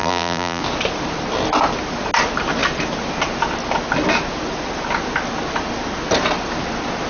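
Scattered light clicks and taps of small makeup items being picked up and handled, irregularly spaced, the two sharpest about one and a half and two seconds in.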